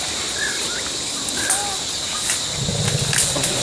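Outdoor ambience: a steady thin high insect tone with a few short bird chirps, and scattered sharp clicks, more of them near the end.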